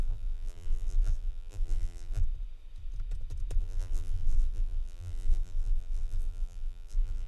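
Typing on a computer keyboard: a fast, uneven run of key clicks in short bursts as a sentence is typed out.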